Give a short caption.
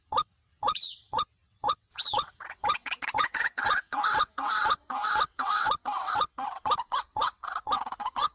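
White-breasted waterhen calls, given as the female calling the male to lure waterhens.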